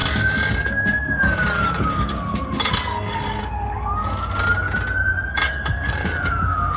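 Emergency-vehicle siren on a slow wail: a single tone that climbs over about a second and a half, then slides down for about three seconds, going round twice. Scattered short rustles and clicks sound along with it.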